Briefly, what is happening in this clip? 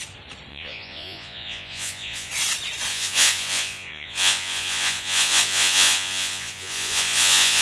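Dry fallen leaves crunching and rustling in bursts under a small child's hands and feet as he crawls and stands in a leaf pile.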